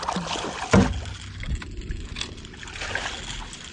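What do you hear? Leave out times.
Water splashing and sloshing as a small channel catfish is brought to the surface and scooped into a landing net.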